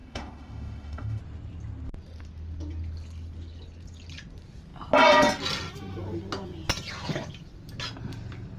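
Steel cookware clanking and clinking, with one loud ringing clang a little past halfway. Water splashes into a steel bowl near the end.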